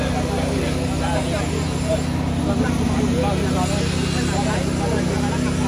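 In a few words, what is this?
engine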